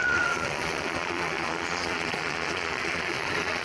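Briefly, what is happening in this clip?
Water rushing steadily as it pours into and flows along a concrete bathing tank and channel.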